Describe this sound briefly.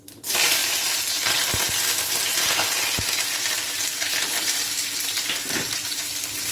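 Chopped onion, curry leaves and ginger dropped into hot oil with cumin seeds in a kadai.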